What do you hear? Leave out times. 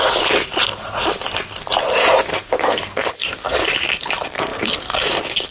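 Close-miked biting and chewing of sweet sauce-glazed fried chicken: crunchy crackling throughout, with louder bites now and then.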